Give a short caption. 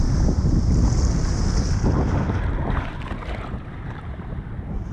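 Wind buffeting a GoPro's microphone over open ocean water, a heavy rumble with bursts of surf hiss.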